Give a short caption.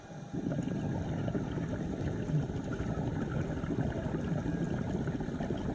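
A scuba diver's regulator breathing heard underwater through a camera housing.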